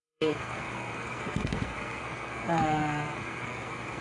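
Steady low hum and hiss of microphone background noise after a moment of dead silence at the start, with a man's hesitant 'uh' and a few faint clicks about one and a half seconds in.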